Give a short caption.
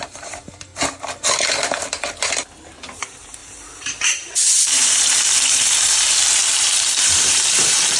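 Spoon scraping and clattering in an aluminium pot of masala-coated crab pieces.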